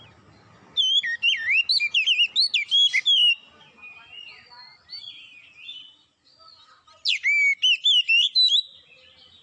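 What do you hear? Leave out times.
Oriental magpie-robin singing.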